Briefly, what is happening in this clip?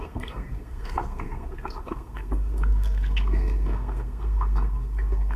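A person chewing and biting into a sauced chicken wing up close: many small wet mouth clicks throughout.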